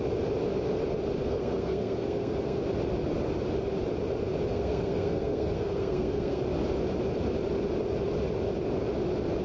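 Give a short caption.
The VL Viima II biplane's Siemens-Halske Sh 14A seven-cylinder radial engine running steadily in cruise, with its propeller. Heavy airflow rushes over the wingtip-mounted microphone as one even, unchanging drone.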